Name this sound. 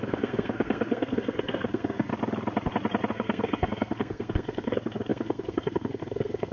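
paramotor engine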